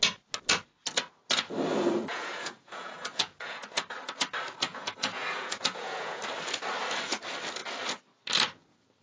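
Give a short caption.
Small neodymium magnet balls clicking and snapping together, with many sharp clicks in quick runs and softer rubbing and scraping as rows of balls are pushed along the tabletop into place.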